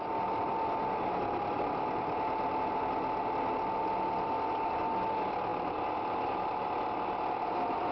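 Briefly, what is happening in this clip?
Backhoe engine running steadily up close, with a constant high whine over it as the boom and bucket work.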